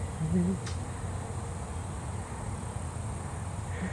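Steady high-pitched insect drone, like crickets or cicadas, in the yard, with a brief human laugh about half a second in and a short sharp sound just under a second in.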